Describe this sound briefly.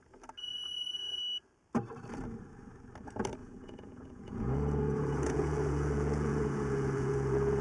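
Mercury outboard motor on an inflatable boat.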